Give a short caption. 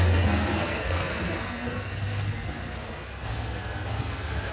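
00 gauge model trains running on the track, a steady motor-and-wheel rumble with a low hum.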